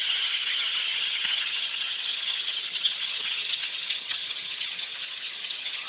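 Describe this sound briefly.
Chicken tikka skewers sizzling in hot oil in a frying pan: a steady frying hiss with scattered crackles, easing off gradually.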